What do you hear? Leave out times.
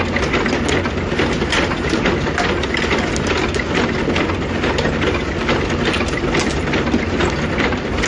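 Mahjong tiles clicking as players draw and discard on an automatic mahjong table.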